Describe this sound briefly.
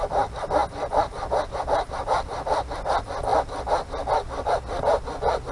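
Hand saw cutting through wood in steady, even back-and-forth strokes, cutting firewood.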